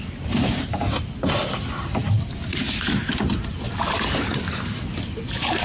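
Water sloshing and knocking against a small wooden boat, with irregular short bumps and splashes.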